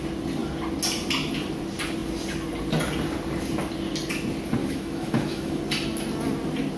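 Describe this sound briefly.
Light, scattered clinks and taps of hands and spoons on ceramic plates and bowls as people eat, a few a little louder than the rest, over a steady low hum.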